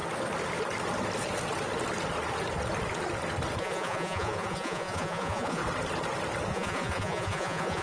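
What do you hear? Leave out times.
Shallow rocky stream flowing steadily over stones.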